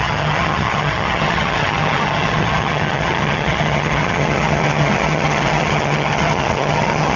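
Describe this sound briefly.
2TE10UK twin-section freight diesel locomotive's two-stroke diesel engines running as it hauls a train of tank cars, together with the rumble of wheels on the rails. The sound grows steadily louder as the train approaches and passes.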